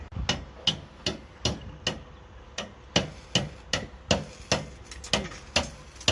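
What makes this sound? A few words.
hammer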